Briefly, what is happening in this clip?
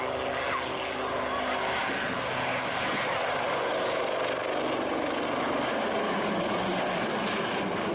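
Two AgustaWestland AW159 Wildcat helicopters flying overhead: loud, continuous rotor and engine noise.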